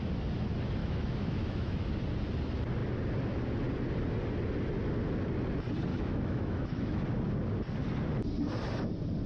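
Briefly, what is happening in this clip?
Steady heavy wind and engine rush from a camera mounted on a military helicopter in flight.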